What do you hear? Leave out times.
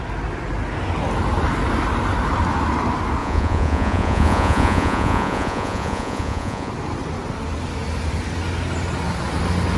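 Road traffic: vehicles passing by.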